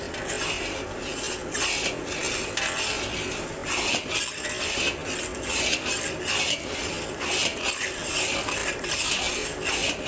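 Flat metal spatula scraping and stirring a crumbly milk mawa mixture around a black metal karahi, in quick repeated scrapes about two to three a second.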